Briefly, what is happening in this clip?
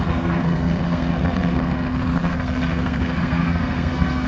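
Bell 206L-4 LongRanger helicopter with its Allison 250-C30P turboshaft, hovering low with a steady rotor and engine sound.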